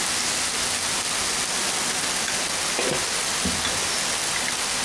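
Grated raw papaya and rice frying in oil in a nonstick pan: a steady sizzle, with a couple of faint taps about three seconds in.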